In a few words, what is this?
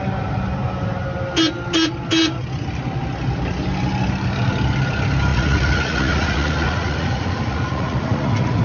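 vehicle horn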